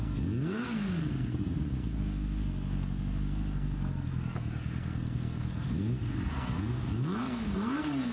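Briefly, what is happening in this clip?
A Suzuki sport motorcycle's engine being revved while standing still. The pitch first climbs gradually.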